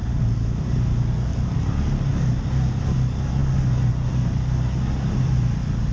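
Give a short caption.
Side-by-side UTV engine running at a steady low drone while driving a dirt trail, with rumble from the tyres and chassis over the rough ground.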